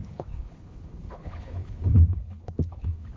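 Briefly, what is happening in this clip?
Fishing kayak on choppy open water: wind buffeting in uneven gusts with water slapping the hull, and scattered light clicks and knocks as a fish is fought on a spinning rod.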